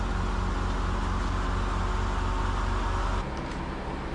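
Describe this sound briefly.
A truck's diesel engine running steadily to drive its loading crane.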